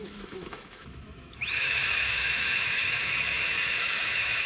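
Electric air pump inflating a sleeping mat: it spins up about one and a half seconds in, then runs steadily with a high whine and a hiss of rushing air.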